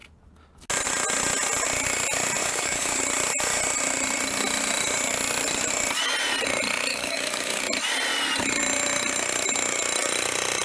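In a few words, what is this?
power tool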